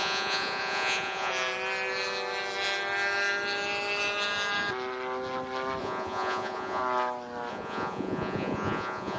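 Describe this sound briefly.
Radio-controlled Pitts biplane's model-aircraft engine and propeller droning in flight.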